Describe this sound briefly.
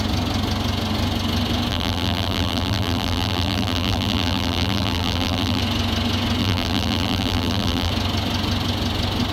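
Heavy diesel engine idling steadily.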